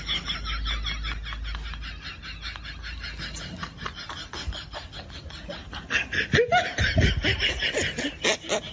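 A person laughing in rapid, high-pitched pulses, growing louder about six seconds in.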